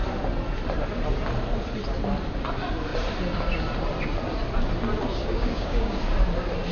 essen, main station, foyer
Das Betreten des Hauptbahnhofes von Essen an einem frühen Nachmittag. Menschen mit Gepäck gehen vorüber, Fragen an der Information - die generelle Atmosphäre.
Walking inside the main station of essen in the early afternoon. People with luggage passing by, questions at the information desk, general atmosphere.
Projekt - Stadtklang//: Hörorte - topographic field recordings and social ambiences
9 June, 19:56